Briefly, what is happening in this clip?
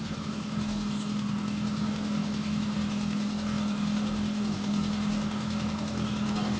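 Suzuki Samurai's engine running at low, steady revs with a constant hum.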